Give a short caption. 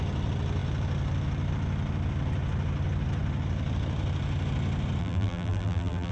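Semi truck's diesel engine idling steadily, left running so the truck has power steering while it is winched free.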